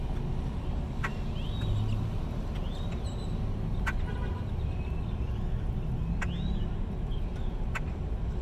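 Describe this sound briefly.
A flock of great-tailed grackles calling.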